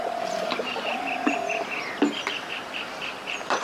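Birds calling with repeated buzzy trills, then a single sharp crack near the end as a cricket bat hits the ball.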